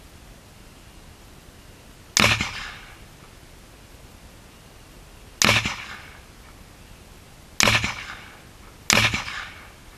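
Four .223 rifle shots from a Bushmaster AR-15, heard from beside the target, each a sharp crack with a short echoing tail. The shots come unevenly, the last two about a second apart, and all miss the Tannerite because the scope is set for 600 yards.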